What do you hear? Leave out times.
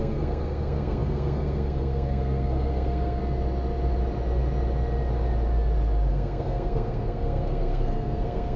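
Pratt & Whitney PT6 turboprop of a Cessna 208B Caravan running steadily at taxi power, heard inside the cockpit as a constant whine over a low rumble.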